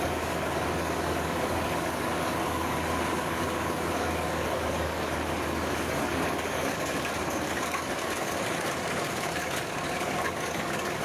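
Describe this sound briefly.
Kubota rice combine harvester running steadily while it cuts through the standing crop.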